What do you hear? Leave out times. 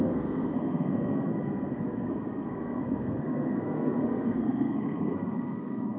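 A semi truck passing close by.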